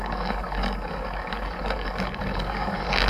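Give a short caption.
Bicycle riding noise: a steady wind rumble on the microphone over road noise.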